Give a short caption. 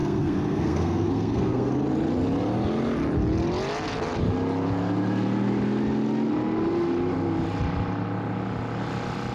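Race cars launching and accelerating hard at full throttle, the turbocharged C5 Corvette's V8 among them: engine pitch climbs and dips again and again as they shift up through the gears.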